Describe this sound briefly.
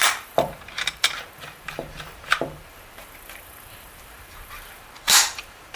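Metallic clicks and clacks from a Marlin Model 70 Papoose stainless .22 takedown rifle being assembled, with the barrel seated on the receiver and the barrel nut turned.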